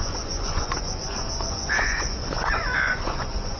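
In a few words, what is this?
insect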